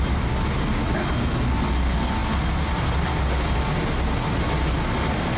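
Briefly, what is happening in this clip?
Loud, steady din of a river cruise boat's diesel engines and generators running, heard from inside the engine spaces. A deep hum sits under a dense mechanical noise, with a thin steady high whine on top.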